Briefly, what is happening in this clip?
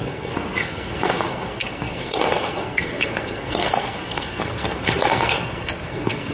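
Tennis ball struck back and forth in a baseline rally on a hard court.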